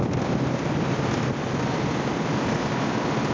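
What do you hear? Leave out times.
Intercity bus running at highway speed, heard from inside: a steady mix of engine and road noise.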